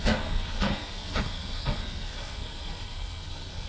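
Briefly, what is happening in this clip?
BR Standard Class 5MT 4-6-0 steam locomotive pulling away.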